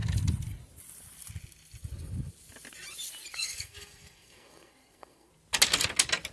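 Tucum palm leaves rustling and tearing as the embira fibre is stripped off by hand, with a burst of rapid crackling about five and a half seconds in.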